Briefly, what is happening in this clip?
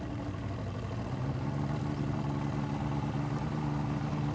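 A work boat's engine running steadily at low throttle.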